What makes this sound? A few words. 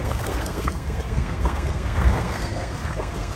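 wading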